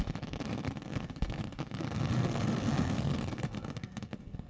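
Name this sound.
fireworks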